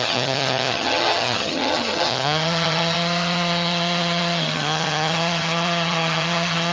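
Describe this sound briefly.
Two-stroke chainsaw ripping lengthwise along a very hard log.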